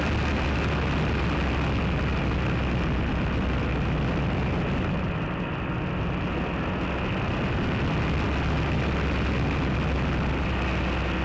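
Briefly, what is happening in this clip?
Engine and pusher propeller of a two-seat paratrike running steadily in cruising flight.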